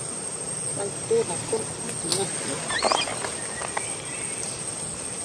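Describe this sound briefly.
Steady high-pitched chirring of crickets.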